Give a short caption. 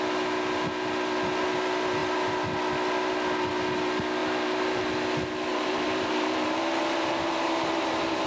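Motorboat engine running steadily at towing speed, heard from aboard the boat over a constant rush of wind and water.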